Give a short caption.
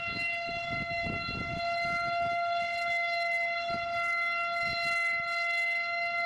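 Federal Electric Type B outdoor warning siren sounding a full-alert steady tone, loud and holding one pitch with many evenly spaced overtones.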